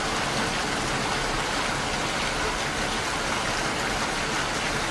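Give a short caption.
Steady rainfall: an even, unbroken hiss of rain that neither swells nor fades.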